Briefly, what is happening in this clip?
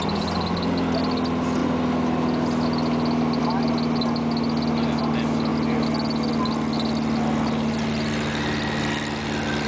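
The engine of a custom VW Super Beetle rat rod drones steadily under way, heard from inside the car over road noise. Its pitch holds for long stretches.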